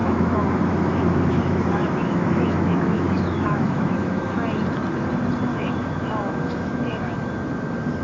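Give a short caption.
Electric motor and propeller of an RC Edge 540T aerobatic plane droning overhead.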